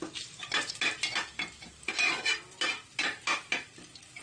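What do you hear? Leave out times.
Whole spices sizzling lightly in hot oil in a pressure cooker, with a spatula scraping and clicking against the bottom of the pot in irregular strokes as they are stirred.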